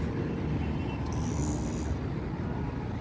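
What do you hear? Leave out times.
Road traffic, a steady low rumble of passing vehicles.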